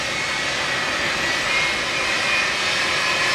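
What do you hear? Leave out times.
Boeing C-17 Globemaster III's turbofan engines running as it taxis.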